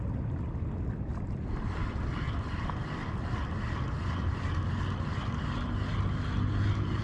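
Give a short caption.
Steady wind and water noise aboard a small fishing boat at sea.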